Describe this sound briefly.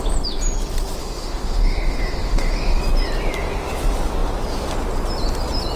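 Songbirds chirping in short, quickly repeated high phrases, a few times, over a loud, continuous rough noise with a low rumble.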